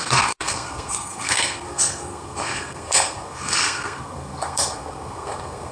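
Small plastic LEGO pieces clicking as they are picked up and pressed onto a baseplate: a few separate sharp clicks, roughly one every second or so.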